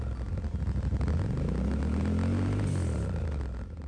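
Yamaha Ténéré 700's parallel-twin engine running through its stock exhaust, revved once: the pitch rises from about a second in, then falls back toward idle near the end.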